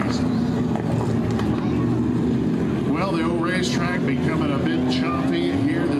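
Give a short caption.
A pack of four-cylinder dirt track race cars running together, several engines droning steadily at once with overlapping, wavering pitches.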